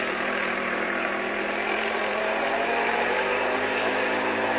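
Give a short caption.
Small engine of a coursing lure machine running steadily.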